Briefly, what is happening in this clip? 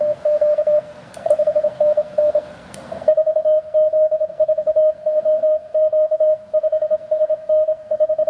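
Morse code (CW) from an amateur radio transceiver on the 17-metre band: a keyed tone near 600 Hz with band hiss between the characters.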